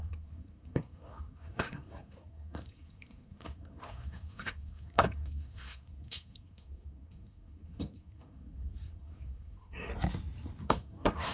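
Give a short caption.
Cardboard box being opened by hand: scattered sharp snaps and clicks with tearing and scraping of cardboard as the flaps are worked open.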